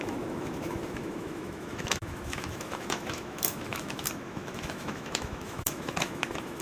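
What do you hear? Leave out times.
Plastic bag and paper wrapping crinkling and crackling in irregular bursts as hands open a package of raw crabs, over a faint steady hum.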